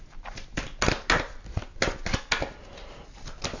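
Fortune-telling cards being shuffled by hand: an irregular run of sharp card flicks and snaps.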